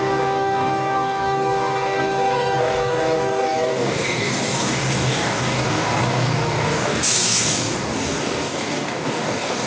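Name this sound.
freight train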